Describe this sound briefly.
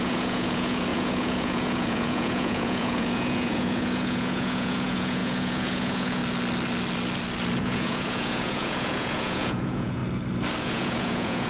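Packard Merlin V-12 engine of a two-seat P-51 Mustang running steadily at cruise, heard from inside the cockpit under heavy rushing air noise.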